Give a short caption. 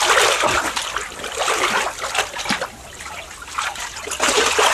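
Water splashing and sloshing in a small concrete-walled pool as people splash it with their hands, wade in and swim, in long stretches of splashing broken by a couple of brief lulls.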